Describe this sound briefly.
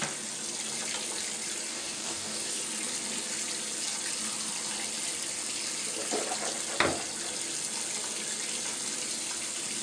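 Bathroom faucet running steadily, its thin stream splashing onto the metal drain stopper of the sink.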